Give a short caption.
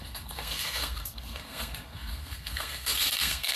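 Rustling and scraping of a cricket bat's fabric cover as it is handled and pulled open.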